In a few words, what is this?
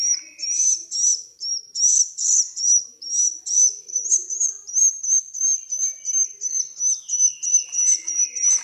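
swiftlet chick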